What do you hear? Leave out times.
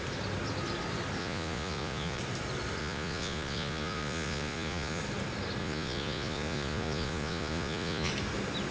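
Steady outdoor rumble and hiss with faint short high chirps throughout and a few sharp clicks.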